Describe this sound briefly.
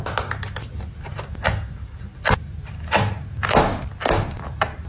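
Hands handling laminated paper cutouts on a paper doll, pressing and tapping the pieces down.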